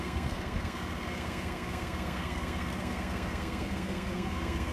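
An engine idling steadily, with a low, even running sound that does not change.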